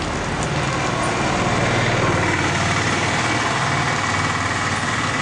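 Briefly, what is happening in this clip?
Road traffic.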